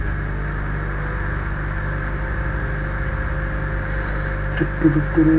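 Steady electrical mains hum with a hiss in the microphone recording chain. About four and a half seconds in, a man's voice starts humming a few wordless notes.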